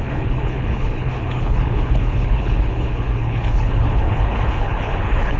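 Car driving at speed on a snowy highway, heard from inside the cabin: a steady low drone of engine and tyre noise.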